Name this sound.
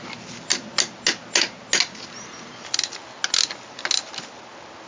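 ratchet wrench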